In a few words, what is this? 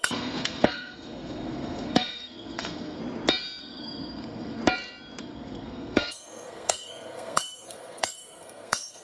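hammer and anvil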